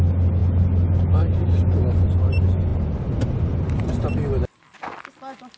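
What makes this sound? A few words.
car engine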